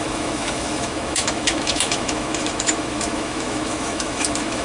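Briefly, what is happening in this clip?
Light metallic clicks and ticks of a T-handle driver running valve body bolts into a 48RE automatic transmission by hand, scattered through.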